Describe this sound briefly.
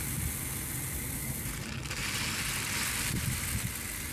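Small electric suction motor running steadily, pulling air and used engine oil through thin tubes into a glass jar under vacuum, with a steady hiss.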